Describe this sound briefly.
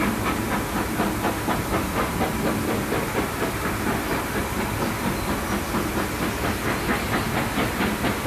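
GWR Castle Class 4-6-0 No. 4079 'Pendennis Castle', a four-cylinder steam locomotive, working steam as it approaches.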